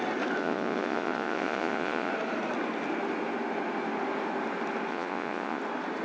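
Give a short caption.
Honda ST1100 V4 engine running under light throttle in slow stop-and-go traffic, heard from a camera mounted on the bike. Its pitch drifts slowly up and down over steady wind and road noise.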